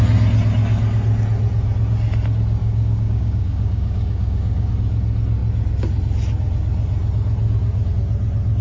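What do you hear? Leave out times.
A 1985 Chevy G20 van's engine idling steadily with a low hum.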